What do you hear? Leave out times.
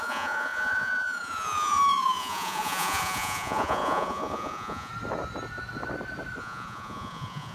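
Fire engine sirens wailing as the trucks respond, the pitch rising and falling in long, uneven sweeps.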